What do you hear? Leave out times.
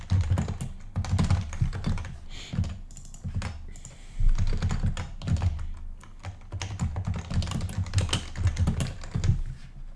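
Typing on a computer keyboard: quick irregular runs of keystrokes broken by brief pauses.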